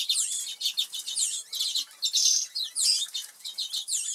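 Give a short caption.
Norwich canaries singing in fast, high trilled phrases with short breaks, over sharp clicks of a canary pecking and cracking seed in a plastic dish.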